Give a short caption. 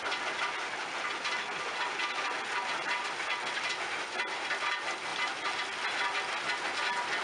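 Rock-crushing plant running: a cone crusher and conveyor belts make a steady, dense machine noise with a constant rattle of crushed stone.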